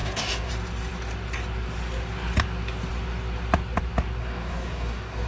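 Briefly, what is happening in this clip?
Handling noise.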